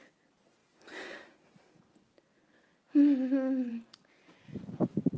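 A short breath or sniff, then a girl's voice holding one slightly falling note for about a second, like a hum, which is the loudest sound. Near the end come low rustling bumps.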